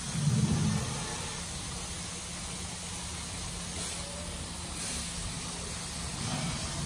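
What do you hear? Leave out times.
Steady rush and splash of artificial waterfalls pouring into the ride's water channel, over a low steady rumble.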